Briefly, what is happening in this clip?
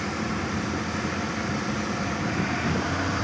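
Diesel engine of a Titan 223 asphalt paver running steadily.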